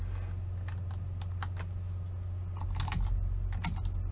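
Typing on a computer keyboard: irregular key clicks, with a quicker run of keystrokes about three seconds in, over a steady low hum.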